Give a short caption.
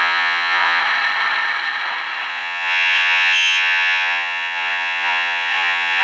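O-gauge model train running on three-rail track.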